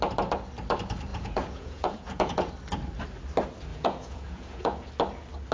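Chalk writing on a blackboard: an irregular run of sharp taps and short scrapes, about two or three a second, as each letter is struck onto the slate.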